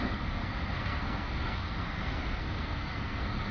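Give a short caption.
Electric commuter train running at speed, heard from inside at the front of the train. It makes a steady low rumble with a faint steady whine, and light clicks from the track come now and then.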